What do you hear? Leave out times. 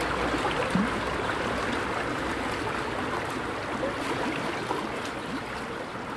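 Steady rushing of water, with scattered faint ticks, fading out gradually.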